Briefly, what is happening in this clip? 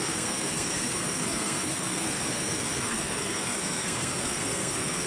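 Steady high-pitched insect chorus over an even background hiss, unchanging throughout.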